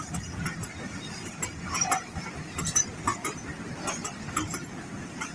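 Loaded oil tank wagons of a freight train rolling past on the rails: a steady low rumble of wheels on track with frequent irregular metallic clicks and clanks.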